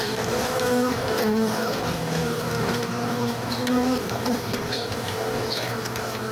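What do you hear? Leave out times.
Honey bees buzzing inside a cardboard box, many wings droning at once, the pitch wavering and swelling as bees fly past the microphone.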